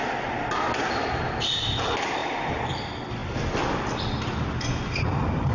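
Squash rally: the ball struck by rackets and hitting the walls in a string of sharp knocks, with rubber-soled court shoes squeaking on the wooden floor in short squeals about one and a half seconds in and again near the end.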